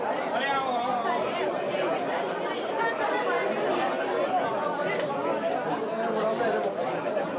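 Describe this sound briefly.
Spectators chattering: many voices talking over one another at once, fairly loud and steady.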